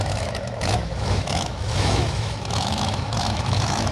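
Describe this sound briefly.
Twin Chrysler Hemi engines with 14-71 superchargers on a modified pulling tractor running at full throttle under load.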